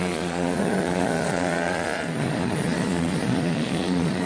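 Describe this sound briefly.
Several tuned 125cc four-stroke underbone racing motorcycles running hard, their engine notes overlapping and rising and falling as they rev and shift gears.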